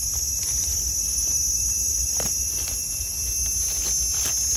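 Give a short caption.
Steady, high-pitched chorus of insects in the forest, with a few faint rustles and ticks of leaf litter as a bolete mushroom is pulled up by hand.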